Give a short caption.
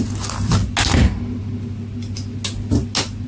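Paper handling: a small sticker being peeled off its backing sheet and picked up, making a string of short crackly, scratchy sounds.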